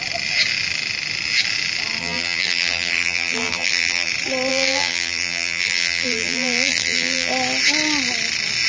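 Steady high-pitched drone from calling insects or frogs, with a short sharp call repeating about once a second, and faint voices in the background.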